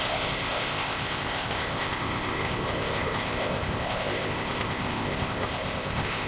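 Oil-sealed vacuum pump running steadily, pulling the vacuum down on a small cryogenic sleeve through a flexible hose.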